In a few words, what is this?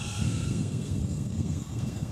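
wind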